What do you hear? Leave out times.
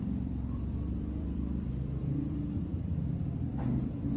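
A motor vehicle's engine running, its pitch drifting up and down, heard mostly as a low rumble.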